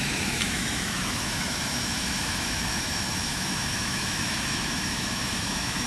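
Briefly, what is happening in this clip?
Distant engine drone, steady and low.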